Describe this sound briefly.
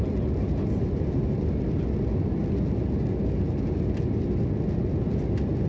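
Aircraft cabin noise after take-off: the engines and rushing air make a steady, low, even noise that does not change.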